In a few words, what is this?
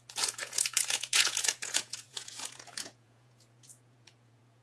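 packaging wrapper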